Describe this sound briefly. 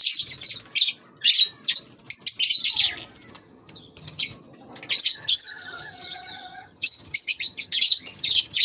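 Small pet parrots chattering.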